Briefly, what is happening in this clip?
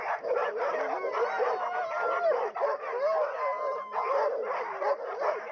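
A crowd of harnessed canicross dogs barking, yelping and whining all at once in a dense, unbroken din, as the dogs strain eagerly to run.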